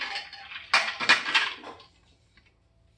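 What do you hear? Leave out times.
Hard plastic rings and base of a toddler's stacking-ring toy clattering and knocking together in several irregular bursts.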